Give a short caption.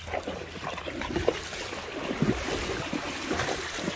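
Horses wading through a shallow stream, hooves splashing irregularly in the water.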